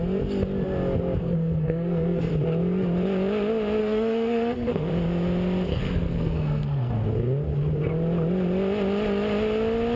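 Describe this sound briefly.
Subaru WRX's turbocharged flat-four engine driven hard around a race track: its note climbs repeatedly under acceleration and drops sharply at each gear change or lift for a corner. Heavy wind and road noise on the externally mounted camera run underneath.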